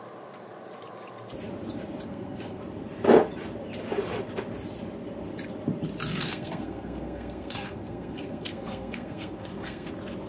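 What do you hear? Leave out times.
A person chewing and biting a meal of rice and fried food with raw cabbage leaves, eaten by hand, with a few sharp crunches.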